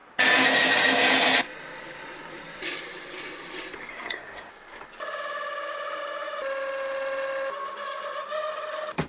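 A wood lathe spins a pen blank while a twist drill bit bores into its end, giving a steady whine that shifts in pitch a couple of times. It is preceded by a very loud burst of machine noise lasting about a second, and there is a sharp knock near the end.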